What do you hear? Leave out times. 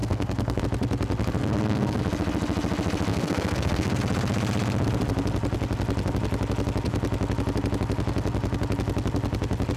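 Motorcycle engine running under way, heard from an on-board camera with rushing wind and road noise.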